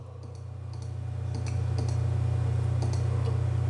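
Steady low electrical hum that drops briefly at the start and swells back up within about a second, with a few faint clicks scattered through it.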